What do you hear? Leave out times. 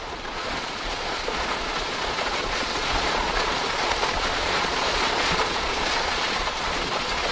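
Steady rain falling as an even hiss.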